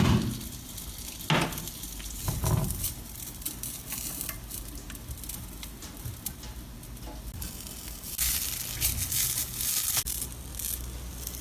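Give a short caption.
Corn on the cob frying in oil in a cast-iron skillet: an uneven sizzling and crackling, broken by a few sharp knocks against the pan.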